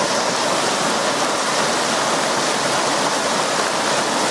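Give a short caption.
Heavy rain and hail from a severe thunderstorm pouring down, a dense steady hiss of water and stones striking the ground, roofs and foliage.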